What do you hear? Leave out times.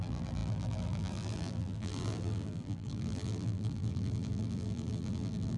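1964 Shelby Cobra's 289 high-performance V8 firing up and running.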